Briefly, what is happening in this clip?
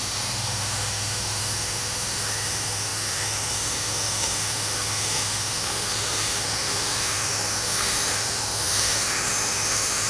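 Pressure washer wand spraying a steady, hissing jet of rinse water against a house wall, over a steady low hum.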